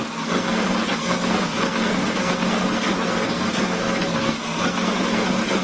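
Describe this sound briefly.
Crawler bulldozer's diesel engine running steadily under load as it pushes rock.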